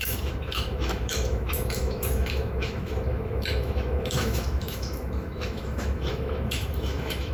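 A person eating with metal chopsticks: chewing, with irregular short clicks of the chopsticks against each other and against a steel bowl, over a steady low hum.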